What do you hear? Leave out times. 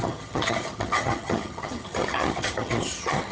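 A cardboard figure box being opened and handled: the top flap pulled open, an inner card piece drawn out, and the box slid off the figure, giving a string of short rustles, scrapes and taps.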